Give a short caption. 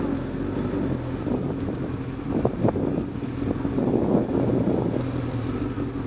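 Motorcycle engine running at a low, steady speed while riding slowly, its note holding even.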